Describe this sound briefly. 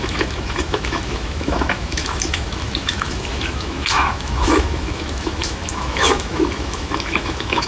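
Close-miked eating: wide, chili-oil-coated flat noodles bitten and chewed.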